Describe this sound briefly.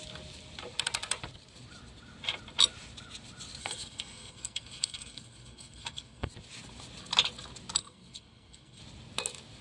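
Hand ratchet with a 15 mm socket clicking in bursts as the stabilizer bar bushing bracket bolts are loosened, with metallic clinks of socket and bolts.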